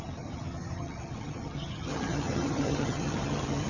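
Steady low rumble of street noise, which gets louder and fuller about two seconds in.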